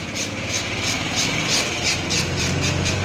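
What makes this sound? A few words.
fish scaler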